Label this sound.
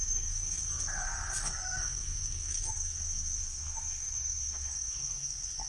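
rooster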